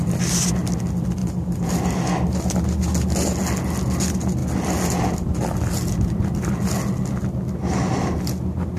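Footsteps crunching on gravel, a step about every second, over a steady low hum.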